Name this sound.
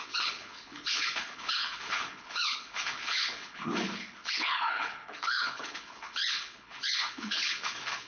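puppy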